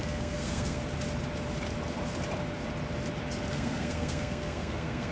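Shinkansen train running, heard inside the passenger cabin: a steady low rumble with a faint steady whine and light irregular ticks.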